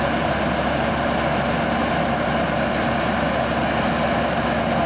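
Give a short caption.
Forestry forwarder's diesel engine running steadily while its hydraulic crane and grapple are worked.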